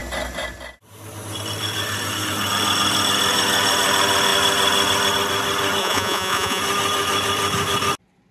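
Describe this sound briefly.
Lathe tool-post grinder resurfacing a Fiat 480 tractor clutch plate spinning in the lathe.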